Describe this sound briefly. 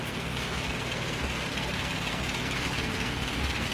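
Steady machine drone, a low hum under a constant hiss.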